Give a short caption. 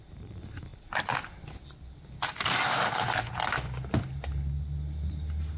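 Close handling noise of fingers gripping and turning a rough opal.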